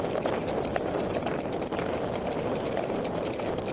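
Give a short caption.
Horses' hooves beating on a dirt track as several horses move along together, heard from the saddle over a steady rushing noise.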